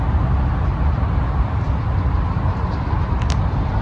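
Steady low rumble of distant city traffic, with one brief faint tick about three and a half seconds in.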